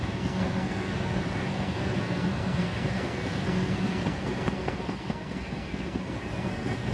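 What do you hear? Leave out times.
Freight train cars, tank cars and autoracks, rolling past close by: a steady rumble and clatter of steel wheels on the rails, with repeated clicks throughout.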